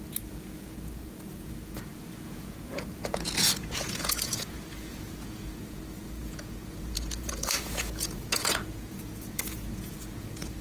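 Small handling sounds of plastic containers and toys on a tabletop: scattered light clicks and short crinkly rustles, with one sharp click about seven seconds in.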